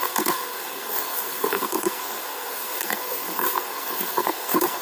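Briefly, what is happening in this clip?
Typing on a computer keyboard.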